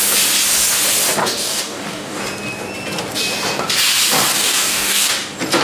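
Compressed-air hiss in bursts of one to two seconds from pneumatic assembly equipment, over a steady low hum, with a few sharp clicks.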